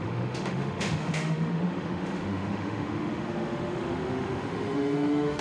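Onboard running sound of an NAW/Hess trolleybus on the move: its electric traction motor whines, rising steadily in pitch from about halfway through as the bus picks up speed, over road and tyre noise. A couple of short clicks come about a second in.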